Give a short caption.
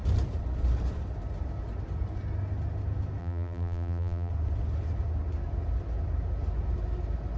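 Mitsubishi Fuso Aero Ace bus on the move, heard from inside the cabin near the front: steady engine and road rumble.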